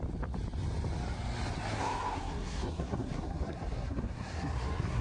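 Small commuter motorcycle's engine running under throttle as the bike is spun round in a foot-down drift, its rear tyre scrabbling in loose sand.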